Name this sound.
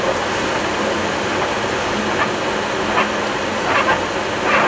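windshield wiper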